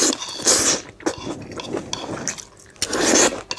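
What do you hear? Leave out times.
Close-miked eating: noodles slurped up in long noisy bursts, with chewing and crunchy bites in between, irregular throughout.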